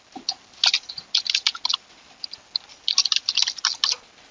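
Computer keyboard typing: two quick runs of key clicks, the first about a second in and the second about three seconds in.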